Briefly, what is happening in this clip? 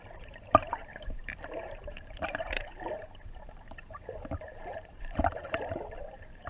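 Lake water lapping and sloshing against an action camera's closed waterproof housing, muffled by the case.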